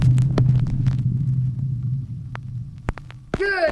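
Low, steady hum with a few sharp clicks, fading out over about three seconds; a man starts speaking near the end.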